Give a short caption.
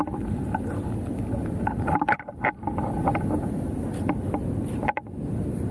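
Steady rushing of water pouring through a spillway.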